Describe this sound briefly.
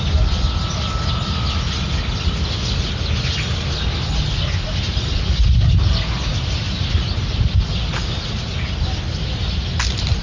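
Outdoor ambience with birds chirping over a steady hiss.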